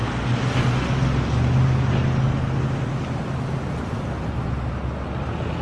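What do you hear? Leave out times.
Street traffic.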